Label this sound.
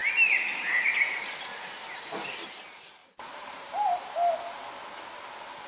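birds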